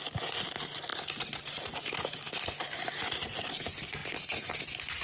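A sheet of paper being folded and creased by hand, with irregular crinkling and rustling.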